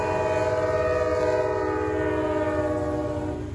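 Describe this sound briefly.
Diesel freight locomotive air horn sounding at a grade crossing: a few short blasts.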